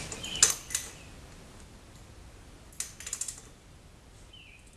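Socket ratchet clicking as it loosens the 12 mm bolts at the bottom of a motorcycle's front fork: a few sharp clicks in the first second, then a quick rattle of clicks about three seconds in.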